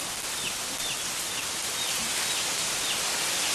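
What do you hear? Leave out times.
Chickens calling in quick runs of short, high, evenly repeated notes, with scattered light taps.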